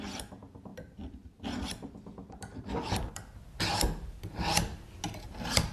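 Chicago Cutlery knife blade being drawn down a honing steel in a series of short metallic scraping strokes, roughly two a second, growing louder about halfway through. The honing straightens the bent-over micro-serrations of the edge.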